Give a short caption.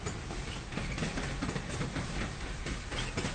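Freight train rolling past.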